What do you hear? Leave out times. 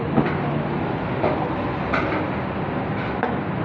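Knocks and clatter of a plastic drum being handled and moved.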